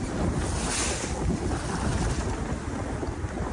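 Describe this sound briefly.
Wind buffeting the microphone over water rushing and splashing along the hull of a Com-Pac Sun Cat 17 catboat under sail in a Force 4–5 breeze.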